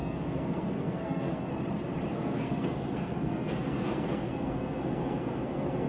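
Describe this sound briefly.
Heisei Chikuho Railway diesel railcar heard from inside the car, pulling away from a station and picking up speed, its engine note rising slowly.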